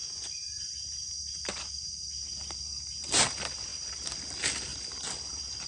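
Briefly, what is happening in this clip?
Steady high-pitched drone of forest insects, with a few short sharp crackles in the leaf litter.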